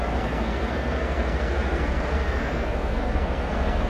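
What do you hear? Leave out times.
Steady low rumble of a heavy diesel vehicle idling close by, most likely the fire engine parked at the kerb, over general street traffic.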